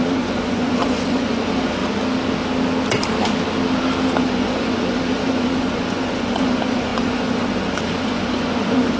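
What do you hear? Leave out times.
Pliers crimping the chrome bezel rim of a tachometer housing.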